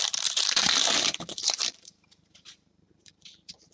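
Trading-card pack wrapper being torn open and crinkled, loud for about two seconds. Then come a few faint light clicks and rustles of the cards being handled.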